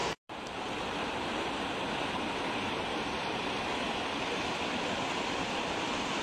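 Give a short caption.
Steady rushing of a glacial meltwater river at the foot of the ice face.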